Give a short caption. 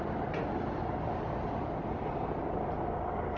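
Helicopter rotor and engine noise as it comes in to land: a continuous drone with a steady low hum, growing slightly louder.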